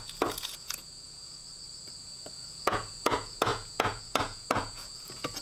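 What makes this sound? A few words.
tool strikes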